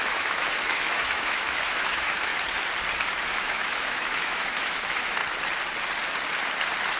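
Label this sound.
applause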